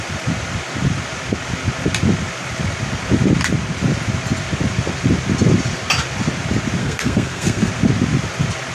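Steady whirring background noise with a gusty low rumble. About five sharp clicks come from a handheld wireless microphone's body being handled and twisted.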